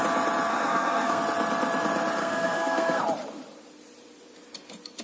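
Miele front-loading washing machine running with a steady whine and a fast rattle, its drum full of excess foam, which winds down and stops about three seconds in. A few faint clicks follow.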